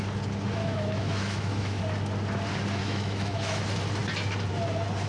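Running noise heard inside the cabin of a 583-series electric train: a steady low hum under a wavering whine, with a few short knocks from the wheels on the track.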